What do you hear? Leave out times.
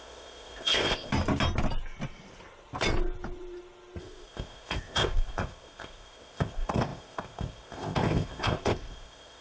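Irregular knocks and clunks of metal and hard plastic as a Bruno Curb Side scooter lift is manoeuvred and set down onto its mounting brackets on a minivan floor, coming in several clusters.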